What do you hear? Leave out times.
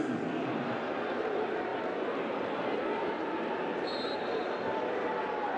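Football stadium crowd noise: many fans' voices blending into a steady din, with some chanting.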